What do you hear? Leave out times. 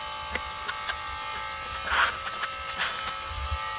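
Small electric power tool running with a steady whine, with short bursts of grinding against wood a few times.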